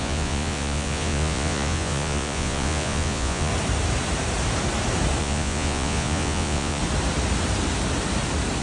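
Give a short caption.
Steady, loud rush of the Berglistüber waterfall, a tall falls pouring into its plunge pool.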